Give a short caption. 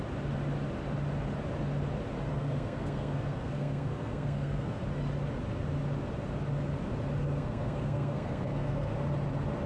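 Steady low rumble inside a Nissan Qashqai's cabin as the car reverses slowly, with a regular low throb running through it.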